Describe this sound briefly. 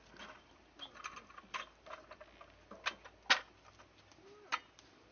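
Faceted glass tea tumblers clinking and tapping as they are set down one by one on an enamel tray: about ten light clinks.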